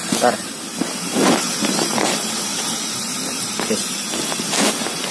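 Portable butane camp-stove burner hissing steadily at full gas under a pot of oil that is not yet hot. A short word and a few brief knocks break in.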